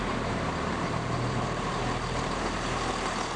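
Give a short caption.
Chiltern Railways Class 168 diesel multiple unit running past at the platform, its underfloor diesel engines and wheels on the rails giving a loud, continuous run-past sound.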